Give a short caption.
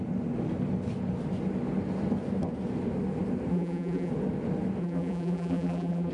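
Helsinki tram pulling away and running along street tracks.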